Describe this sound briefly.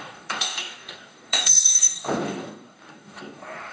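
Metal knocks and scrapes as a wrench is used to pry a front brake caliper off its rotor.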